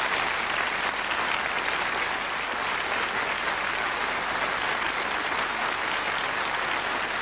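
Audience applauding, a steady, even clapping throughout.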